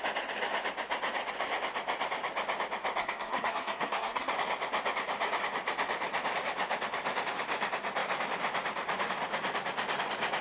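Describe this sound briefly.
Steam locomotives working hard with a passenger train.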